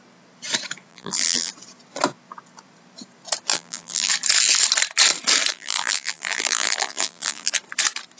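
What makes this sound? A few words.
foil wrapper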